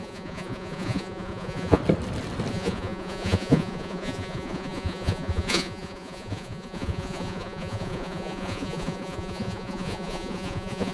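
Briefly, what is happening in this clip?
Clear plastic bags crinkling and rustling as the parts of a boxed figure are unwrapped, with a few sharp clicks and taps.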